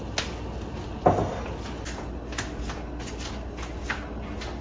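A glass clip-top jar is set down on the kitchen counter with one solid knock and a short ring about a second in, among light clicks and taps of handling.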